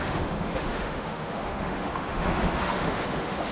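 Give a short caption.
Wind buffeting the microphone over lapping sea water, with several light splashes from a kayak's paddle strokes.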